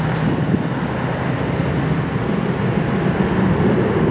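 Twin-engine jet airliner climbing out just after takeoff: a steady, low jet-engine rumble.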